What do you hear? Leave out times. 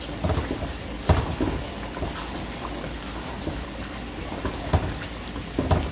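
Spatula stirring a thick chicken and daal curry in a large aluminium pot: irregular soft knocks and scrapes of the spatula against the pot, with the wet sauce squelching, over a steady low hiss.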